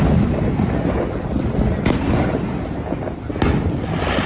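Fireworks going off: two sharp bangs about a second and a half apart, over steady background noise.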